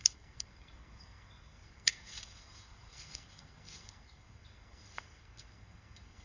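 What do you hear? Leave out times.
Pruning shears (secateurs) snipping dry twigs: a scattering of short, sharp clicks and snaps.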